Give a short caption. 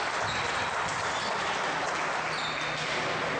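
Basketball game sound in an indoor hall: a ball bouncing on the court amid steady crowd noise, with scattered short high squeaks.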